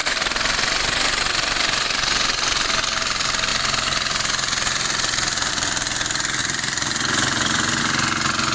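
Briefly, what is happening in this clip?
A two-wheel walk-behind hand tractor's engine running steadily as it works through a rice field.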